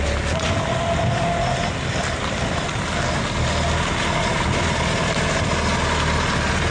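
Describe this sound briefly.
Sport motorcycle with a sidecar running at low revs as the rig rolls slowly, a steady engine note without hard revving.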